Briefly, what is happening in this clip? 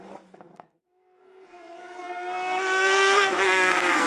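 Race car engines at full throttle on a hillclimb.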